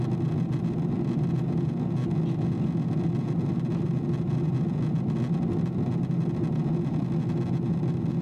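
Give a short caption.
Steady cabin noise inside a Boeing 777-300ER in flight: a low, even drone of its GE90-115B engines and the airflow over the fuselage.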